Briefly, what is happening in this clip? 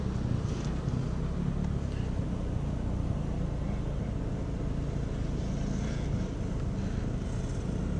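Steady low rumble of engines running nearby, with a few faint clicks from ratchet tie-down straps being worked as a dirt bike is strapped onto a trailer.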